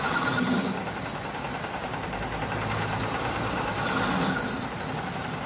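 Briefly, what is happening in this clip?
Benchtop metal lathe running with a steady motor hum while its cutting tool turns down a motorcycle piston. A high thin whine from the cut comes and goes several times.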